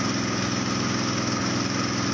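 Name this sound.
boat engine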